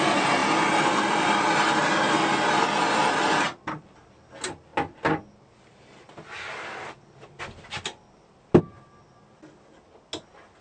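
Handheld gas blowtorch running with a steady roar, cut off suddenly about three and a half seconds in. It is followed by scattered sharp clicks and knocks of metal tongs against the casting flask, and a brief hiss near the middle.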